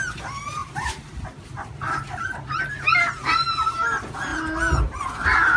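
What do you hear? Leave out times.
A litter of young Australian shepherd puppies whimpering and squeaking, many short rising-and-falling cries overlapping one another.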